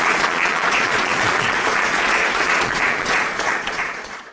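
Audience applause, many people clapping together, fading a little in the last second before it cuts off abruptly.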